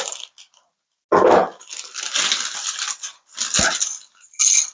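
Clear plastic bag crinkling and rustling as a plastic model-kit parts sprue is pulled out of it, in short bursts. About three and a half seconds in there is one sharp knock as the sprue is put down on a wooden stool top.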